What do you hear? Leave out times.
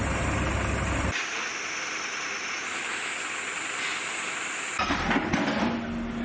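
Field sound cut between shots.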